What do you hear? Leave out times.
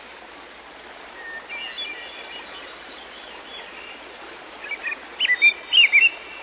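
Mute swan cygnets peeping.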